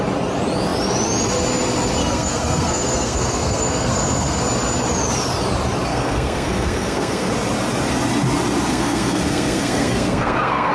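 Haas VF-2D machining centre's newly installed spindle spinning up with a high whine that rises in pitch over about a second, holds steady for a few seconds, then winds back down, over a steady machine and shop noise. A louder rush of noise comes in near the end.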